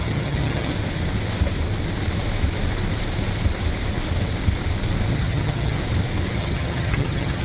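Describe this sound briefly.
Torrential rain pelting the roof and windscreen of a car, heard from inside the cabin as a dense, steady hiss of drops, over the car's low, steady running rumble.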